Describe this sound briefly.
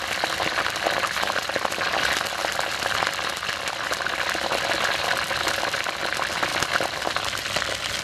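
Whole frogs deep-frying in bubbling hot oil in a steel wok: a steady, crackling sizzle.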